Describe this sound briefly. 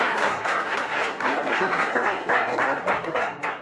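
Applause.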